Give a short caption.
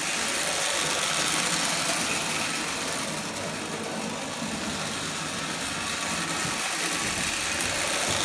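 Prewar Lionel O gauge tinplate train, a small locomotive pulling lithographed passenger cars, running steadily on three-rail track with a motor whir and wheel rattle.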